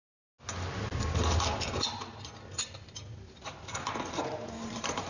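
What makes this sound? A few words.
gas torch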